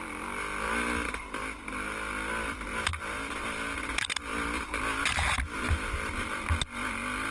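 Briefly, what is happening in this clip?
Dirt bike engine running and revving up and down as it rides over rough ground, with many sharp knocks and clatters from the bike jolting over the bumps.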